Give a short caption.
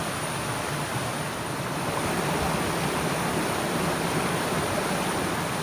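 Rain-fed forest stream cascading over rocks: a steady rush of water.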